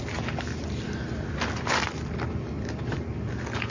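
Shoes scuffing and crunching on loose gravel beside a fat-tire e-bike, with one louder scrape about two seconds in, over a steady outdoor rumble.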